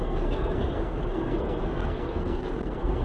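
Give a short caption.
Subway train running, heard from inside the car: a loud, steady rumble and rattle.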